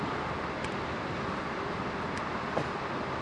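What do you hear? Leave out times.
Passenger train running along the line, heard from an open carriage window: a steady rumble of wheels on the rails mixed with air rushing past.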